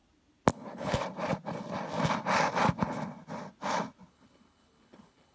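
A sharp click, then about three seconds of rubbing and knocking handling noise as a phone is fitted against a telescope eyepiece. It stops a little after four seconds in.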